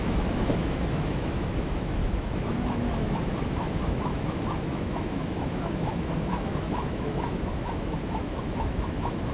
Velemín, Velemín, Czechia - Wind and rubber bands at Milešovka
The highest mountain in the České středohoří, Milešovka (837m), also known as Hromová hora, Milleschauer, Donnersberg is the windiest place in the Czech Republic. The average wind speed is 30.5 km / h, with no wind on average 8 days a year, on average 280 days a year there is a strong wind, there are about 35 storms a year. If it is clear you can see from the top the Giant Mountains, the Jizera Mountains, the Šumava Mountains and sometimes the Alps. The Poet Petr Kabeš watched the weather at the Meteorological Observatory from 1974 to 1977. I tested how the wind could handle the stretched rubber band.